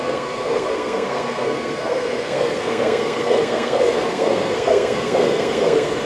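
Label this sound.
patient monitor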